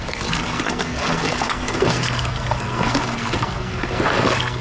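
Shallow seawater splashing and sloshing in irregular strokes as someone wades through ankle-deep water, over a low steady hum that shifts pitch a couple of times.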